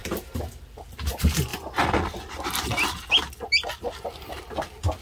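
Newly hatched chicks giving about three short, high, rising peeps in the second half, over light tapping and rustling.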